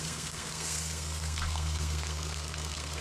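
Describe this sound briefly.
Breaded bluefish fillets sizzling as they shallow-fry in hot oil in a skillet.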